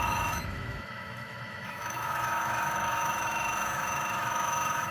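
Belt-driven bench grinder: an electric motor spins a grinding wheel with a steady whine while a steel bolt is held against it and ground along its underside. The bolt's end is being ground to open a passage for brake fluid, in place of a banjo bolt. The grinding hiss eases about half a second in, builds up again, and drops off just before the end.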